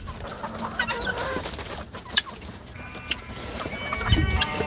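Backyard poultry, helmeted guineafowl and chickens, clucking with short, scattered calls, along with a few sharp clicks.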